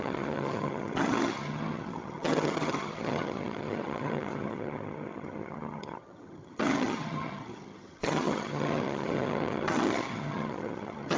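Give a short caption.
Gemstone 'Unforgettable' 168-shot compound firework cake firing.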